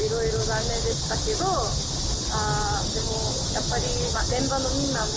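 A chorus of summer cicadas makes a loud, unbroken high-pitched hiss. Scattered voices talk underneath it.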